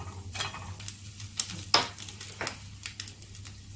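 An egg frying quietly in a nonstick pan, with a silicone spatula tapping and scraping against the pan several times; the sharpest tap comes about two seconds in. A faint low hum runs underneath.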